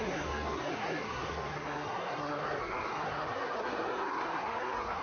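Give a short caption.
Cars driving past one after another.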